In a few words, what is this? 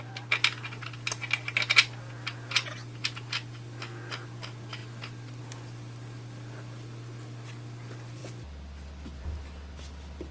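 handled parts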